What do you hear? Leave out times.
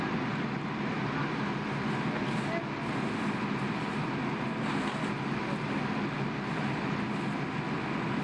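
Fire engine's diesel engine running steadily close by, a dense constant drone, with voices faintly audible over it.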